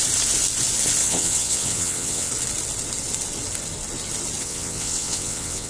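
Onion-tomato masala and makhani gravy sizzling in a stainless steel kadai while being stirred with a silicone spatula, with a few faint scrapes. The sizzle slowly fades and cuts off near the end.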